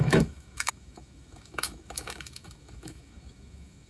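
Small plastic miniature pieces being handled by fingers: a louder knock at the very start, then sharp light clicks about a second in and near two seconds, with fainter ticks between.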